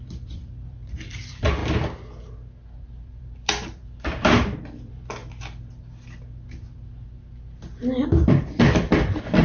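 Hands handling paper and a sheet of foam adhesive dimensionals on a craft mat: a soft rustle about one and a half seconds in, two sharp crackling clicks around the middle, and more rustling near the end.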